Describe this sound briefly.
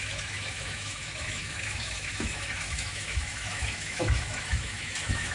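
Steady rushing hiss of a pot of water heating toward the boil on the stove, with a few faint soft knocks.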